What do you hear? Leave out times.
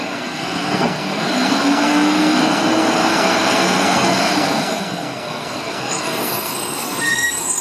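Automated side-loader garbage truck's diesel engine running as the truck drives up and pulls in to a curbside cart.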